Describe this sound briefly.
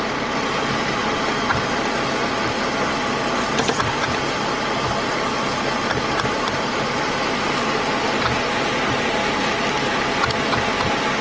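LAV III armoured vehicle's diesel engine running steadily, heard from inside the hull.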